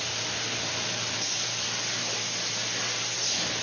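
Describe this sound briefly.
Rotary goat milking parlour running.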